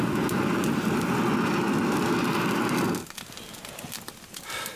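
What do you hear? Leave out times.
Wood campfire crackling and popping.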